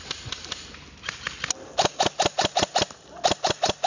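Airsoft gun firing in two quick strings of sharp shots, about seven a second. The first string starts about two seconds in, and the second follows after a short pause. A few fainter single shots come just before.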